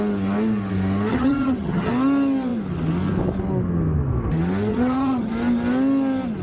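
Snowmobile engine revving up and down about once a second as the sled ploughs through deep powder under throttle.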